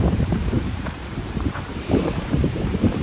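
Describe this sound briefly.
Wind buffeting the camera's microphone outdoors: a low, uneven noise with no distinct events.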